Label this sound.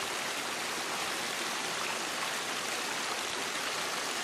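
stream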